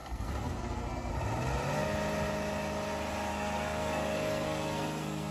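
The Ditch Witch FX30 vacuum excavator's Kubota diesel engine starting up. It catches at once, rises in pitch over about two seconds, then runs steadily at a high speed.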